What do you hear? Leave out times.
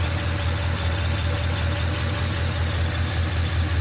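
1936 Ford 21-stud flathead V8 running.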